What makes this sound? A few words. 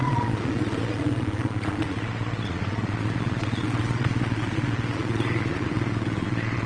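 engine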